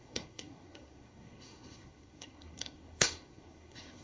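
A few light clicks and one sharp, louder click a little after three seconds in, from a pen and paper sticky notes being handled on a desk.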